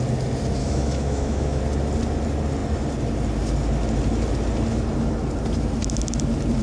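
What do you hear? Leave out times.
Steady engine and tyre rumble of a car being driven, heard from inside the cabin.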